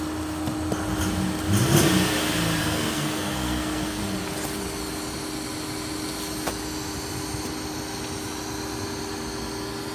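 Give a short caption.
Holden Commodore 3.6-litre V6 running steadily at idle, heard from inside the cabin with a constant hum.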